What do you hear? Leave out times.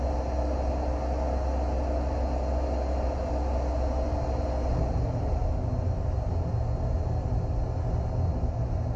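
Foundry crucible furnace burner just lit and running with a loud, steady rush.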